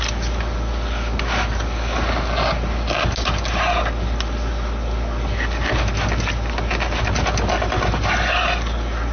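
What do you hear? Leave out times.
Long butcher knife slicing through dry-aged beef and scraping along the rib bones while deboning a bone-in rib roast, with light knocks on a wooden cutting board.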